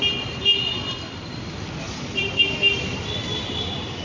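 Busy street traffic with vehicle horns honking: steady-pitched toots sound shortly after the start, again around the middle, and once more near the end, over a constant rumble of traffic.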